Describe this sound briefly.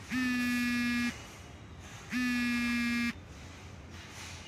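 A buzzing electric horn sounds two very short taps.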